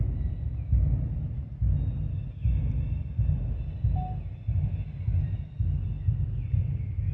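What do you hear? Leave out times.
Wind buffeting the microphone.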